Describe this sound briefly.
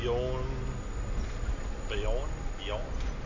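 Volvo VNL860 semi truck cruising at highway speed, heard from the cab: a steady low engine and road drone with a constant hum.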